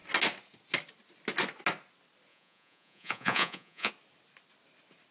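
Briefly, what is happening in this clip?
Irregular clicks and knocks from hands handling things around a glass snake vivarium, in quick clusters with a few sharper single knocks.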